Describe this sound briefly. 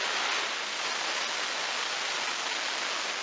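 Pratt & Whitney F119 jet engine running on a hush-house test stand: a steady rushing noise.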